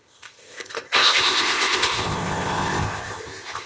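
Scooter's small petrol engine started with the starter about a second in, catching at once and running steadily, then easing down near the end. A few light clicks come before it.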